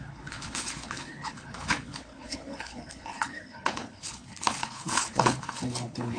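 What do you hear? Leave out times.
Plastic packaging being torn open and crinkled by hand, irregular crackles and rustles as a clear phone case is unwrapped.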